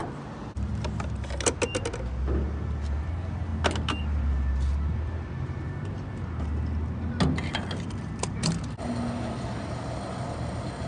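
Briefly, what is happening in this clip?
Refuelling a car at a gas pump: clicks and clunks from the fuel door, cap and nozzle being handled, over the steady hum and rush of the pump and fuel flow.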